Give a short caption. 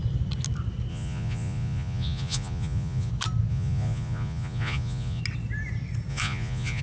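Scattered small metallic clicks, about ten of them.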